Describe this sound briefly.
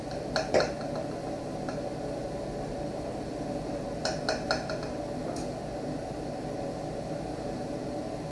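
Knife slicing through a roast pork tenderloin and tapping on the cutting board beneath.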